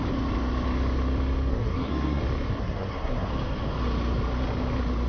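Motorcycle engine running steadily under way up a climb, its note holding nearly constant with slight shifts in pitch, over a steady rushing noise.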